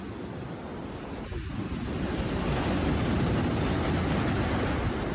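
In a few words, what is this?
ocean waves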